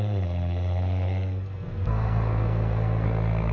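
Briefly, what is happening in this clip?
Exhaust of a 2018 Audi S4's turbocharged V6, fitted with aftermarket front pipes and recorded right at the tailpipes.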